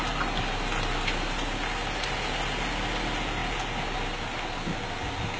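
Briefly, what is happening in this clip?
Vehicle engine idling steadily with a low, even hum.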